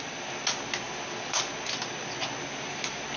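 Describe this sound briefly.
Live swimming crabs shifting in an aluminium tray.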